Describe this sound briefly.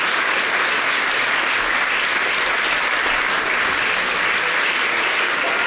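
Audience applauding steadily, with some voices calling out in the crowd.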